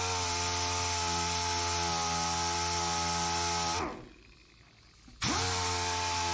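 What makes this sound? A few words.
orbital sander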